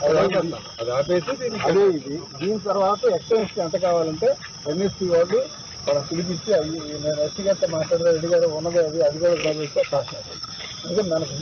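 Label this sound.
insects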